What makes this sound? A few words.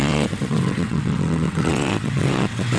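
snowmobile engine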